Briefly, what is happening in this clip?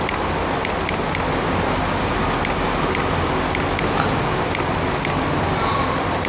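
Computer mouse clicking: about a dozen short, sharp clicks at uneven intervals, some in quick pairs, over a faint steady hiss.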